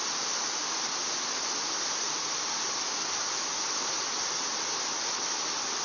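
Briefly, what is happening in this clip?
Steady, even rushing hiss of outdoor background noise, with no distinct events.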